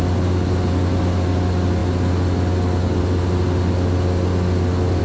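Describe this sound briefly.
Cessna 208 Grand Caravan's single PT6A turboprop engine and propeller droning steadily in flight, heard from inside the cabin. It is a loud, unchanging low hum with evenly spaced overtones over a wash of noise.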